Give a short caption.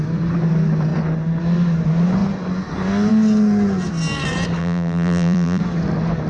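Snowmobile engine running under constantly changing throttle while plowing through deep powder.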